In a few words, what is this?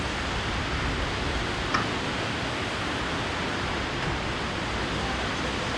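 fountain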